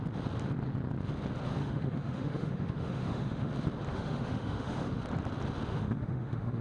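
Steady wind rushing over the microphone of a keychain camera carried on an EasyStar 2 model plane in flight.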